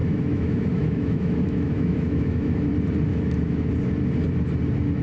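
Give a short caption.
Steady cabin noise of an Airbus A350-900 taxiing, with its Rolls-Royce Trent XWB engines at taxi thrust: a low, even rumble carrying several held tones, with faint occasional clicks and rattles.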